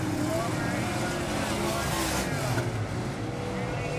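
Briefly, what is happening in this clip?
A pack of dirt late model race cars' V8 engines at racing speed, their notes rising and falling again and again as the cars accelerate down the straights and lift for the turns.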